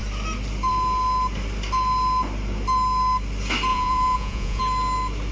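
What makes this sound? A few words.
telehandler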